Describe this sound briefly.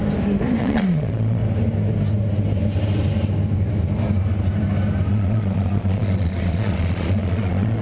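Indy car Honda V8 engines running.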